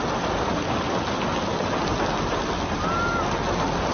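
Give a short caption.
Heavy rain on a flooded road, with runoff washing across it: a steady hiss.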